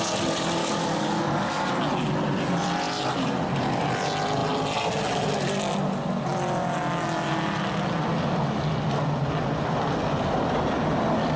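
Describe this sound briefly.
A pack of super late model stock cars racing on a short oval. Their V8 engines run continuously and loudly, rising and falling in pitch as cars go by.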